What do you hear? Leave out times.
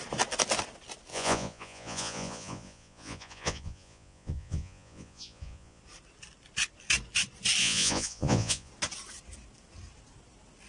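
A knife cutting and splitting a green banana leaf midrib, with crisp tearing and rustling as the leaf is stripped and pulled apart, in irregular bursts with short pauses between.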